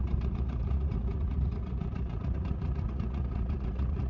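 Small outboard motor running steadily at low trolling speed, a constant hum with an even pulse.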